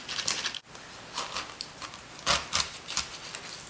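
Knife sawing lengthwise through a whole pineapple's tough rind and leafy crown, giving irregular crunching, scraping strokes, the loudest about two and a half seconds in.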